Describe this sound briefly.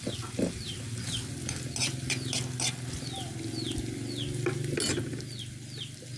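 Metal spoon scraping and tapping against a metal wok with sharp irregular clicks as chopped garlic and onion are stirred, sautéing in hot oil with a faint sizzle underneath.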